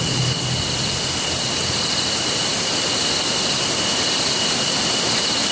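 Insects chirring steadily at dusk: two high, unbroken trills over a faint hiss.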